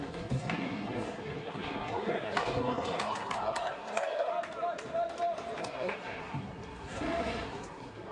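Nine-pin bowling: heavy balls thudding onto the lane, then a run of sharp clattering knocks of pins and returning balls, over indistinct chatter of voices.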